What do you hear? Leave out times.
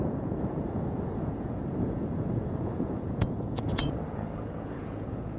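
Steady rush of wind on the microphone and water streaming along the hull of a sailboat under way at about eight knots.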